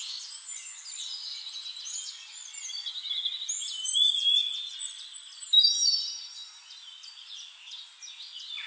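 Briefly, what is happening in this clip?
Birdsong: many birds chirping and trilling at once, overlapping calls with a few louder bursts, all high-pitched with no low sound under it.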